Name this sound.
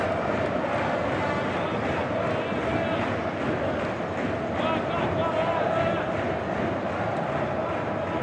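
crowd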